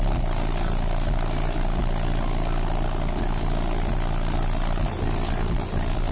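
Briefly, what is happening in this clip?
Six 15-inch SSA Evil subwoofers, driven by two Taramps T60k amplifiers, playing loud, steady bass notes inside the truck cabin.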